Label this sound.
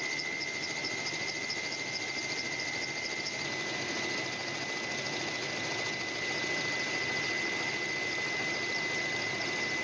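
aircraft engine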